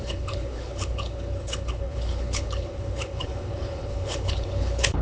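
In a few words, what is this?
scissors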